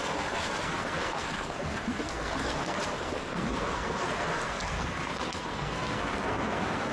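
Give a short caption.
Sea kayak being paddled through calm water, the paddle blades dipping and dripping in irregular splashes over the steady slosh of water against rock.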